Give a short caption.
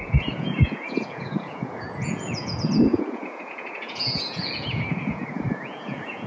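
Small songbirds singing, with repeated high chirps and short trills throughout.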